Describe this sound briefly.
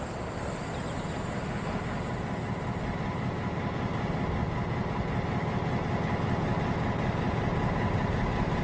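Insects trilling steadily, with a diesel locomotive's engine running underneath.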